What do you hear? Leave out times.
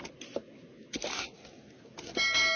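Close-up kitchen-prep sounds.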